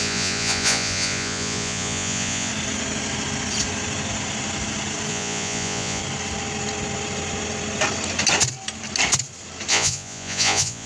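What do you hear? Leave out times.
Komatsu PC200 excavator's diesel engine running steadily with a steady whine.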